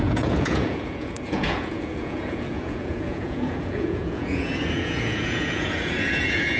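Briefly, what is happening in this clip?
TGV Duplex double-deck high-speed train standing at the platform with its equipment humming.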